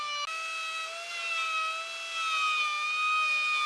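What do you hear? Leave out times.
Electric plunge router cutting a circular groove in pine boards: a steady high-pitched motor whine whose pitch sags and recovers as the bit bites into the wood.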